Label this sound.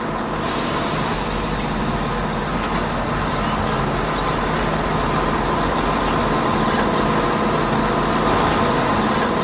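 train engine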